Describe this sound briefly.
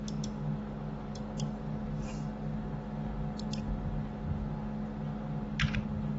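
Scattered clicks of a computer mouse, mostly in quick pairs.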